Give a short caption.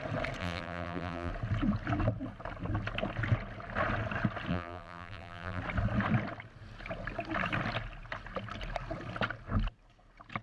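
Seawater splashing and sloshing against a surf ski's hull as it is paddled through chop, with paddle blades dipping and throwing spray.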